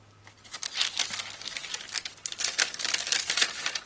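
Greaseproof paper crinkling as it is peeled back from a sheet of Angelina fibre freshly fused with an iron. The crackling comes in a rapid, dense run starting about half a second in.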